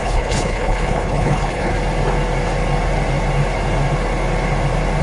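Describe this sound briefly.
Steady hum of engine-room machinery with a held tone over a low drone.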